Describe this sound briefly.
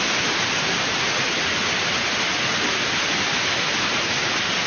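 Drain cock on a diesel locomotive's centrifugal dust collector blowing down, a white jet of air and moisture with a loud, steady hiss.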